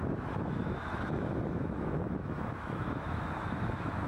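Steady rumbling of a distant demolition crane's diesel engine running, mixed with wind on the microphone.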